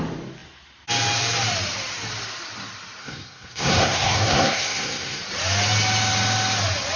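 Handheld electric power tool worked against a brick wall in three long runs starting about half a second in, its motor pitch dipping and rising again during each run.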